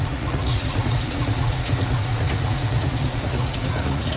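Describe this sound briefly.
Finely chopped ginger and garlic sizzling in hot oil in an aluminium pan.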